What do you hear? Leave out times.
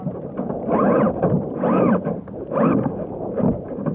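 Choppy sea water slapping and splashing against a plastic sit-on-top fishing kayak's hull in several loud rushes.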